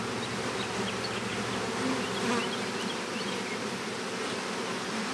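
A colony of honeybees humming steadily over an open hive box, the frames crowded with bees.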